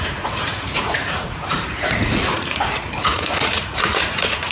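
Foil trading-card packs crinkling faintly as they are handled and torn open, with a few sharper crackles in the last second or two.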